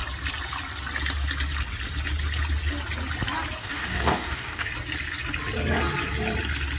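Steady splashing of a stream of water pouring into a fish pond.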